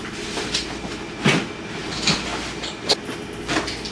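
A few faint knocks and clicks from dishes and utensils being handled in a kitchen, over a steady low room hum. The strongest knock comes about one and a half seconds in.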